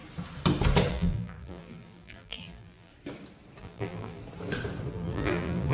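A door handled and opened: a knob rattling and a few knocks and thuds about half a second in, with more clicks a little later. Near the end a rolling suitcase's wheels rumble over a tile floor.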